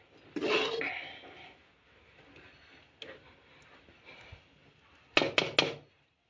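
Metal spoon scraping and clinking against a metal pan while stirring cooked poha (flattened rice). A handful of sharp clinks, with a quick run of three about five seconds in.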